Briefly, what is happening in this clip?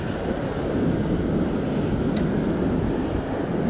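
Ocean swell breaking and washing white over a rock ledge in a continuous rush of surf, with wind buffeting the microphone.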